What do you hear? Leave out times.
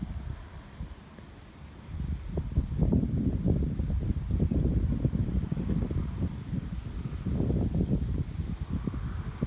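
Wind buffeting the phone's microphone outdoors, an uneven low rumble in gusts.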